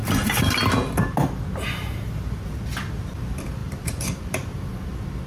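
Steel engine parts clattering and clinking against each other: a loud run of clanks about half a second in, then lighter scattered clicks as connecting-rod caps and a wrench are handled.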